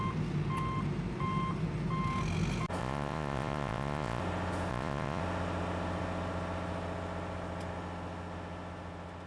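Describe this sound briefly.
Truck reversing alarm beeping steadily over a rumbling truck engine.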